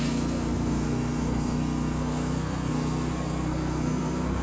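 Karakat all-terrain vehicle's engine running steadily under way, at an even pitch and loudness.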